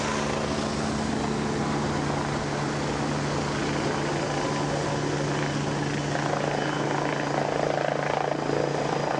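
Helicopter hovering low overhead: loud, steady rotor and engine noise with a constant low hum.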